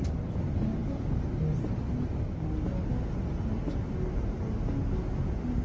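Steady cabin noise of an airliner in cruise: an even low rush of engine and airflow noise.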